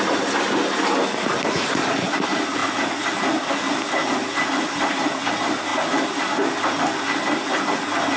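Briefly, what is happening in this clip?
Bosch WFF2000 front-loading washing machine tumbling its drum during a rinse, with water and wet laundry sloshing and the drum motor running, sounding a little more healthy.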